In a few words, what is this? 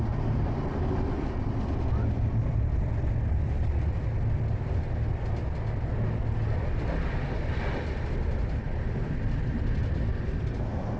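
train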